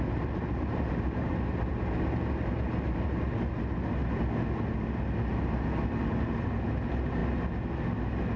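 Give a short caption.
Dirt late model race car's V8 engine, heard from inside the car, running hard under power at a fairly steady pitch.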